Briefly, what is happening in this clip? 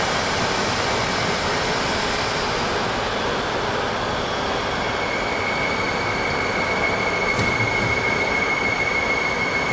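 CNC sheet-metal folding machine running, a steady mechanical noise with a few low knocks.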